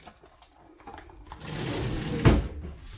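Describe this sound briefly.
Metal oven rack and baking sheet being handled as a tray of cookies comes out of the oven.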